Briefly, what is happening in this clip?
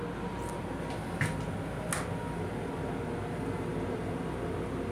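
Steady running noise of a Metro-North M7 electric multiple-unit railcar heard inside its small restroom: a low rumble with a steady hum.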